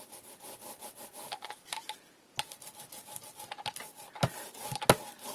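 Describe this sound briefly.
Paint brayer rolling back and forth over wet acrylic paint on craft card.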